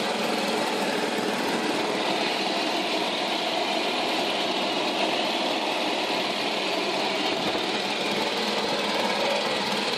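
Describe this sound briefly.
Mariner 2hp single-cylinder two-stroke outboard engine running in a test tank, its propeller churning the water.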